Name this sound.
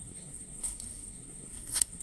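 insect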